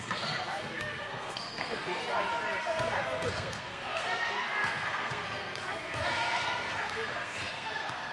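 A basketball bouncing on a hardwood gym floor during a children's game, with sharp knocks scattered through, under a steady mix of children's and adults' shouts and chatter echoing in the gym.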